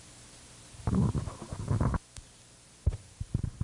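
Handheld microphone handling noise: a low rustling rumble for about a second, then a sharp thump about three seconds in as the microphone is set down on a table, followed by a few light knocks.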